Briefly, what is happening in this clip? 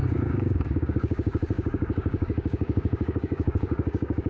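Kawasaki KLX300 dirt bike's single-cylinder four-stroke engine running on a trail ride, its revs rising and falling repeatedly as the throttle is worked.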